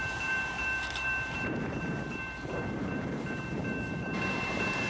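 BNSF diesel locomotive running, a loud low rumble under a steady high whine; around two seconds in the rumble turns rougher for a couple of seconds.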